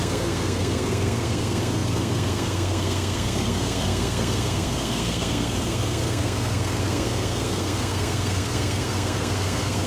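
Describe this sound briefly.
Propeller-driven light aircraft engine droning steadily in cruise flight, heard from inside the cockpit, with a constant low hum from the engine and propeller under wind and airframe noise.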